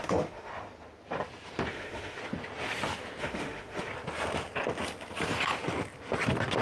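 A large sheet of stiff printed paperboard, a cake-box blank, being handled and folded on a countertop: rustling and scraping with scattered knocks and taps, the sharpest just under half a second in and a few more near the end.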